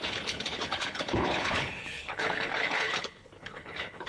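Metal clanking, clicking and rattling as an engine hung from an engine crane is worked into place. There is a heavier thump about one and a half seconds in, and it goes quieter near the end.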